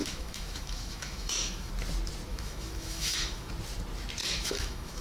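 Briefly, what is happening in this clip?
Tarot cards being dealt and laid down one after another onto a cloth-covered table.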